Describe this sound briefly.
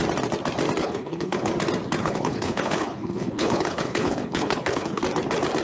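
Nissan GT-R's exhaust firing off rapid, machine-gun-like pops and bangs with flames, broken by a few short pauses.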